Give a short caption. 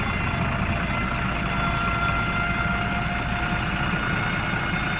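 Karosa diesel city buses, an articulated B961 among them, pulling away from the stop with a steady engine rumble. A whining engine note climbs and drops back several times as they accelerate.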